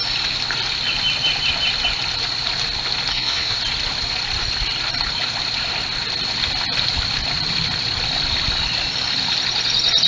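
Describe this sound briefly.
Steady backyard-pond ambience: water trickling into a koi pond.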